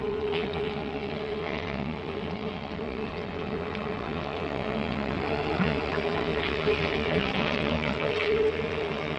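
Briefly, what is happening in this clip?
SANY SY210C-9 crawler excavator working in gravel: its diesel engine runs under load with a steady whine, while the bucket and tracks clank and scrape on stones.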